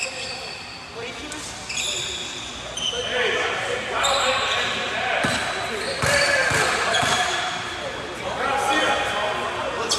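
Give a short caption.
Basketball bouncing on a hardwood gym floor during a game, with players' and spectators' voices carrying through a large gym hall.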